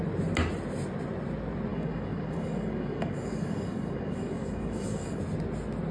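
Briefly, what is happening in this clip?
Steady low room hum.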